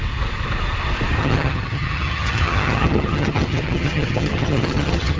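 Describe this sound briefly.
Mountain bike ridden fast downhill.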